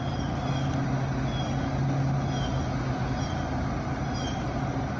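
A steady low mechanical hum, with faint short high chirps repeating about once a second.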